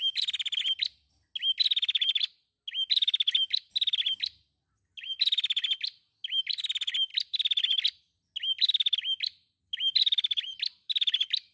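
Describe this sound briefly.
A female prenjak calling over and over.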